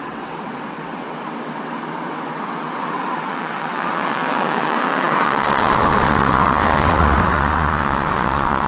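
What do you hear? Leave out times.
Road traffic passing close by on a bridge.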